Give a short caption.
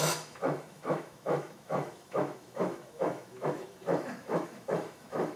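A Gauge 1 model steam locomotive's sound decoder plays a steam engine starting away. It sounds a short whistle toot.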